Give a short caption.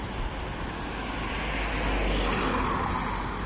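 Road traffic: cars passing by on the street.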